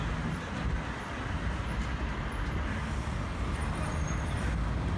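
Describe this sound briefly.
Busy road traffic: a steady rumble of passing buses, lorries and cars.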